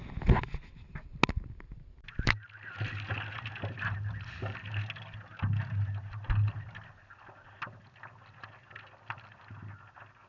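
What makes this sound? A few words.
paddleboard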